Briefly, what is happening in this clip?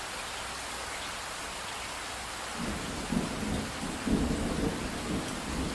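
Steady pink noise, an even soft hiss.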